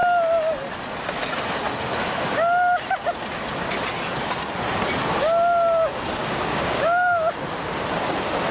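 Tsunami floodwater rushing and churning through a town, carrying broken timber and debris, a loud steady rush. Four times a short high pitched tone rises in, holds about a second and wavers off.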